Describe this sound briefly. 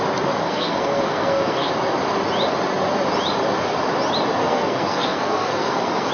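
Outdoor meadow ambience of insects buzzing faintly over a steady hiss.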